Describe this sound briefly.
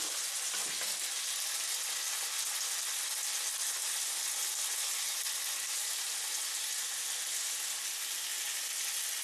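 A stir-fry of onion, red pepper, sun-dried tomato and halved boiled eggs sizzling steadily in a frying pan, with scattered light scrapes and taps of a wooden slotted spatula stirring it gently.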